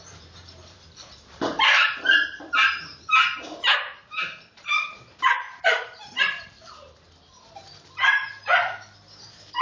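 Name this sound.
dog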